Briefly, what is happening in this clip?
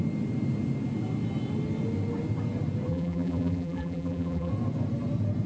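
Boeing 777-300ER's GE90-115B turbofan engines heard from inside the cabin over a loud, steady rumble.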